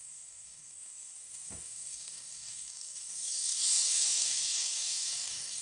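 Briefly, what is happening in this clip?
Vegetables sizzling in oil in a hot steel wok, with a metal wok spatula scraping and clinking against the pan as it stirs.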